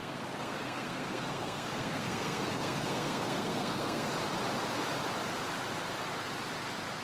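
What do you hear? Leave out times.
Ocean surf breaking and washing up a sandy beach.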